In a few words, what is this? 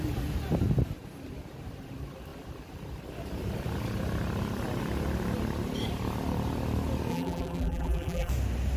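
vehicle engine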